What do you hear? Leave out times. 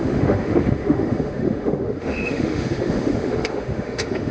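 Kato HD512E excavator's diesel engine running steadily under work.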